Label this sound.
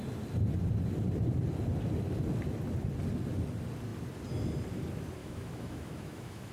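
rumble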